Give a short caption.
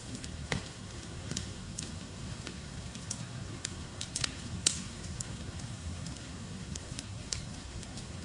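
Wood logs burning in an open fireplace: a steady low rumble of flame with scattered sharp crackles and pops.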